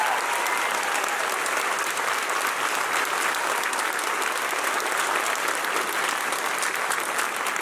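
A large audience applauding, a dense steady patter of many hands clapping that fades away in the last second.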